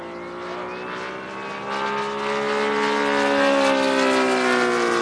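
Saito FG-90R3 three-cylinder four-stroke gasoline radial engine of a giant-scale RC model warbird flying past. The engine note grows louder to a peak near four seconds in, then drops in pitch and fades as the plane passes.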